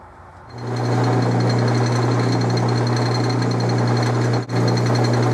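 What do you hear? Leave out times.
12-inch Atlas metal lathe running, a steady motor and drive hum with a rapid regular beat, while a spinning steel part is polished by hand with an abrasive pad.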